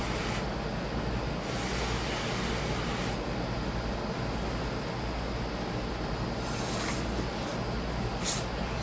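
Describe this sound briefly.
Instant ramen noodles being slurped and eaten.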